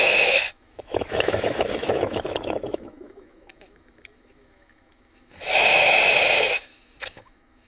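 Diver breathing underwater through a breathing regulator: two hissing inhalations of about a second each, some six seconds apart, with a crackling, bubbling exhalation between them.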